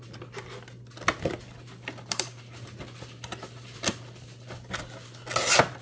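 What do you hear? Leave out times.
A cardboard Funko Pop box being opened and the figure's clear plastic insert handled.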